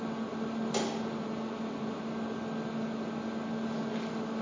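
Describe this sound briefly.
Welding machine humming steadily at idle just after the arc has stopped, with a few light clicks and knocks scattered through.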